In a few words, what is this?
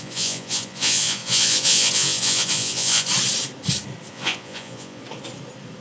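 paper towel wiping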